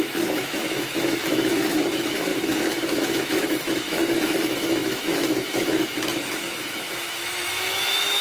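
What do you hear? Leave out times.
Electric hand mixer running steadily, its twin beaters whisking cake batter in a bowl.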